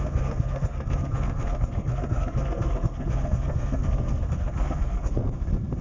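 Antique steel-wheeled tractor's engine, with large spoked flywheels, running steadily with a fast even beat.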